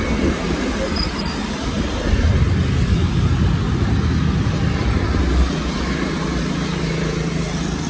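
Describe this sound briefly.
Street traffic.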